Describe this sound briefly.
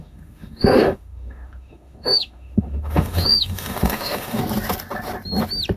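Domestic chicken chick peeping.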